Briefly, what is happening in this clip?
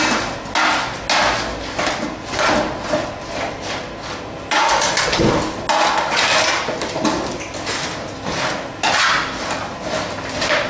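A large spoon scraping and clanking against a roasting pan as sliced potatoes are tossed in olive oil and seasoning.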